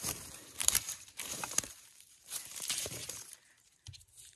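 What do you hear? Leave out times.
Dry pine needles, twigs and forest litter crackling and rustling as a gloved hand works through them around sheep polypore mushrooms.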